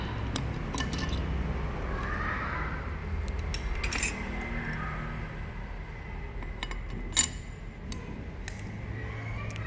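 Small metal parts clicking and clinking against the housing of a diesel injection pump while its feed (vane) pump is being refitted by hand. The clicks are scattered, with one sharp, louder click about seven seconds in.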